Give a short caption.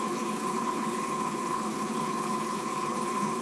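Countertop microwave oven running with a steady hum.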